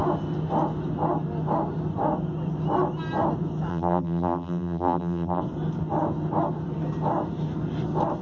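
Airbus A319's hydraulic power transfer unit (PTU) barking: a sharp squeaking bark repeating about twice a second, over a steady low hum. On A320-family jets this barking is normal just after engine start.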